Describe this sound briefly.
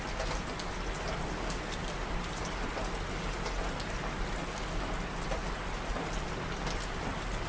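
Steady rain falling: a dense, even hiss of drops with scattered sharper drop ticks.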